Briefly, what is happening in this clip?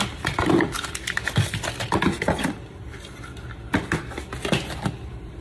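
Cardboard box and packaging rustling, with scattered sharp clicks and crinkles, as a dimmer switch is taken out of its retail box.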